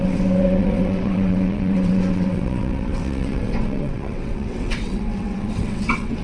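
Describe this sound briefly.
Scania K230UB bus with a ZF Ecomat automatic gearbox, running under way as heard from inside the passenger cabin.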